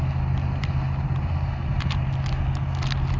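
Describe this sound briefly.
MSR Pocket Rocket canister stove burning with a steady low rumble under a camp pot, with a few light clicks of handling.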